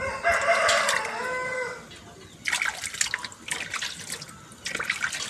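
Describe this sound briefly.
Water splashing and dripping in a plastic bucket as a chicken is dipped and rinsed in a lice-killing solution.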